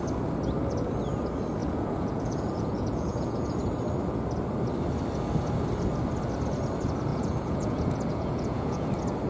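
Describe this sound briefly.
Steady low outdoor background rumble with no train passing close.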